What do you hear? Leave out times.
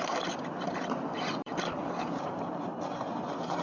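Longboard wheels rolling on asphalt, a steady rumble, with sharp clacks of the board's wheels and deck as it is spun and landed during freestyle tricks.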